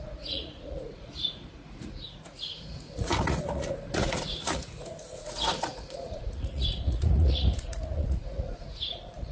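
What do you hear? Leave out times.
Small birds chirping over and over, with a pigeon cooing low and steadily underneath.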